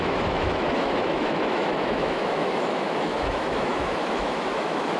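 Steady rush of flowing creek water, an even noise with no separate events.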